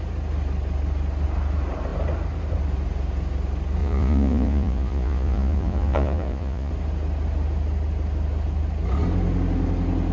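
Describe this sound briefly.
Manitou M26.4 rough-terrain forklift's diesel engine running steadily, rising in speed now and then as the hydraulics raise and lower the mast.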